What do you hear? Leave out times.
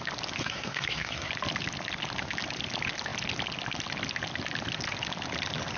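Tempura-battered ostrich heart slices deep-frying in hot oil in a cast-iron skillet: a steady, dense sizzling and crackling of bubbling oil.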